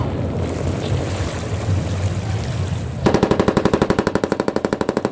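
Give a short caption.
Bursts of rapid automatic fire from a machine gun on a coast guard patrol ship.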